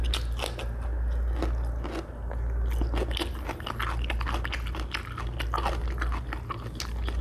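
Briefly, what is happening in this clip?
Close-miked chewing and mouth sounds of a person eating egg biryani, with many small wet clicks and crunches, and fingers working rice on a glass plate. A steady low hum runs underneath.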